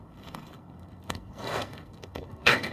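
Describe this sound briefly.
Light handling of asphalt shingles and aluminum step flashing, with scattered taps, clicks and rustles.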